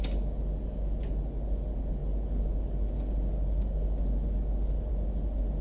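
Steady low rumble, with a few sharp metal clicks in the first second and a half and fainter ones later, as a BMX pedal is threaded onto the crank arm by hand.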